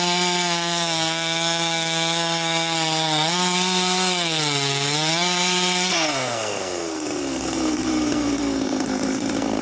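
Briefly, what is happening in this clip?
Neo-tec NS892 two-stroke chainsaw idling.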